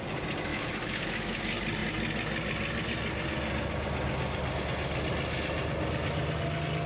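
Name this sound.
diesel locomotive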